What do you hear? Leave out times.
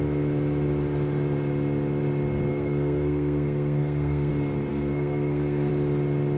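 Small fishing boat's engine running steadily at an even pitch.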